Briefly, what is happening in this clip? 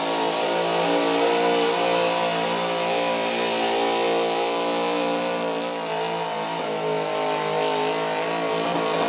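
1976 Ford F-250 pickup's gas engine at full throttle pulling a truck-pull sled.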